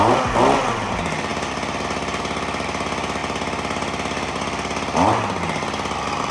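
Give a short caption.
RedMax stick edger's small two-stroke engine running at idle, blipped up in revs a few times.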